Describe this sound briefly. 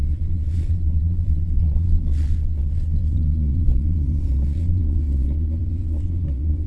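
A car's low, steady rumble of engine and tyres, heard inside the cabin while it drives slowly over a rutted, slushy snow road, with scattered short knocks and clicks.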